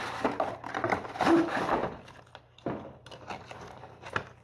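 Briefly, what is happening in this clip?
Cardboard toy packaging being opened by hand: the box and its card insert rustle, crinkle and scrape, with many sharp clicks and snaps at irregular intervals.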